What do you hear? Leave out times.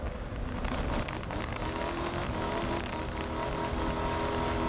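Streetstock race car's engine heard from inside the cockpit, running hard with its pitch climbing along each straight.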